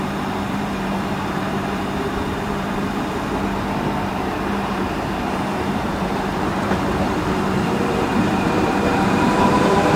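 Red Rhaetian Railway electric multiple unit approaching and pulling into the station. Its motor whine and running noise grow steadily louder over the last few seconds, over a steady low hum.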